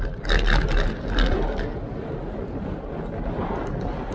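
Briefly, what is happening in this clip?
Steady wind rush over the microphone of a handlebar-mounted action camera, with road noise from a bicycle being ridden.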